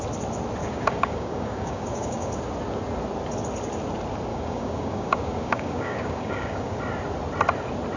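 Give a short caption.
Steady outdoor background hiss with faint distant bird calls and a few sharp clicks, several of them in close pairs.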